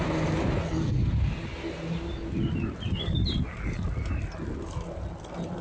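Wind rumbling on the microphone of a bicycle being ridden along a paved lane, with a short bird call about two and a half seconds in.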